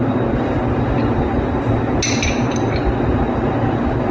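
A steady low hum, with one light clink of crockery about two seconds in, followed by a few fainter taps.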